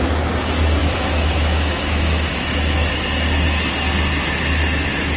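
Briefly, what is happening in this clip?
Network Rail multi-purpose vehicle (MPV), a diesel rail unit, approaching and running through the platform.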